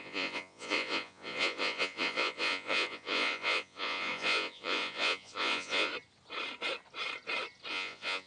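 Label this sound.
saw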